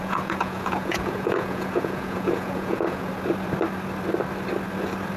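Crunching bites and chews on a piece of baked clay pot coated in red clay paste: about a dozen irregular sharp cracks as the fired clay breaks between the teeth, over a faint steady hum.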